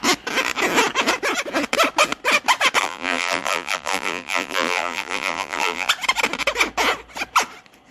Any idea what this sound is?
Sound effects > Objects / House appliances
Squeaking and jabbering.